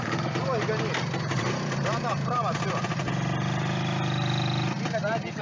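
Sidecar motorcycle's engine running steadily at low revs, held a little higher and stronger for about a second near the end before dropping back. Faint voices can be heard over it.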